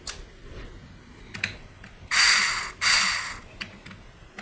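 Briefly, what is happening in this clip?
Cordless screwdriver run in four short bursts, in two pairs, driving screws into a CNC router's Z-axis assembly.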